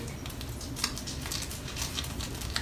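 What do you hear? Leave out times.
Bristles of a handheld facial cleansing brush scrubbing cleanser-covered skin.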